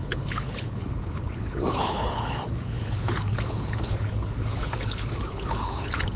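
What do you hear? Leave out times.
Water splashing and dripping as hands grab live shad in a bait bucket.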